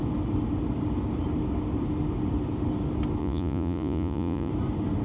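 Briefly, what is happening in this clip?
Steady cabin noise inside an Airbus A320 in flight: the even rush of air and the engines.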